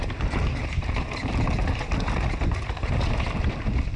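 A downhill mountain bike running fast down a rough dirt trail: constant rumble and clatter from tyres over roots and ruts and the bike rattling, with wind buffeting the on-board microphone.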